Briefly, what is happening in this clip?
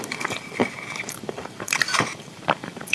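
Close-up chewing and wet mouth sounds of someone eating a creamy dessert, with many small sharp clicks and crunches and the metal spoon knocking and scraping in the glass. A few louder clicks stand out.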